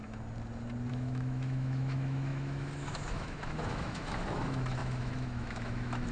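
4x4 truck engine running steadily under throttle as the truck ploughs through a mud puddle, heard from inside the cab. Muddy water sloshes and splashes against the body and windshield about two and a half seconds in, and there is a louder splash near the end.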